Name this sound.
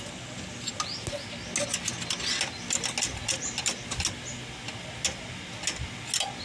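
clutch pressure plate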